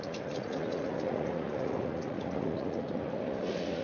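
Grey water draining from a motorhome's waste-water tank, a steady rush of water pouring out into the drain.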